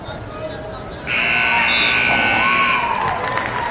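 Scoreboard buzzer sounding once, a loud steady tone about two seconds long that starts a little over a second in and cuts off suddenly, marking the end of the wrestling match. Crowd voices run underneath it and carry on after it.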